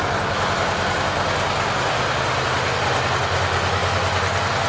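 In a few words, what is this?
motorcycle engine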